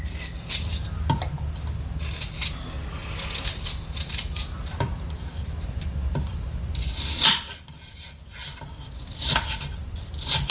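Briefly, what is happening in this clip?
A small paring knife knocking and scraping on a wooden cutting board while apple quarters are peeled and cut, with apple pieces clinking into a ceramic dish. The sharp knocks are irregular, over a steady low hum.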